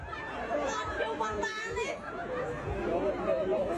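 Speech only: people talking in Khmer, with chatter from the crowd around them.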